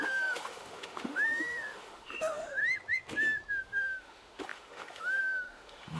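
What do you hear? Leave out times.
Water splashing.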